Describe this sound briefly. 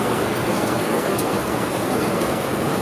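Heavy rain falling steadily, a dense hiss of drops with scattered sharper drip ticks.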